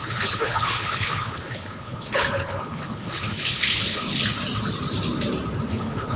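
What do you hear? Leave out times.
Water running steadily from a tap into a plastic bucket, with several louder splashes as a plastic dipper scoops water from the bucket and it is poured over the body onto a wet concrete floor: a bucket bath.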